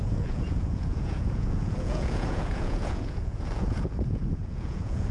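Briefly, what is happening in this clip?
Heavy wind rumble on the microphone of a camera moving fast down a ski slope, with the steady hiss and scrape of sliding over packed snow.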